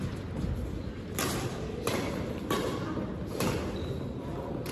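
Badminton rackets striking a shuttlecock in a doubles rally: five sharp hits, roughly a second apart, over a steady low background hum of the hall.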